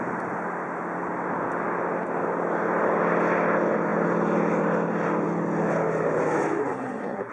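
Single radial-engine propeller plane making a low pass. Its engine drone grows louder as it approaches, then drops in pitch as it goes by. Near the end a rougher, noisier aircraft engine sound takes over.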